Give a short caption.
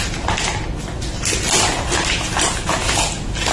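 Knife slitting and peeling clear plastic shrink-wrap off a small cardboard box.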